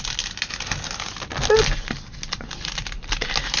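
Clear plastic packaging crinkling and rustling as hands open it and slide a stack of blank cards out, with a louder rustle about halfway through.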